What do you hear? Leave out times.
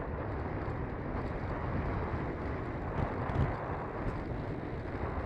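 Air rushing over a Bixler II Sport RC plane in gliding flight, heard as steady wind noise on its onboard camera's microphone.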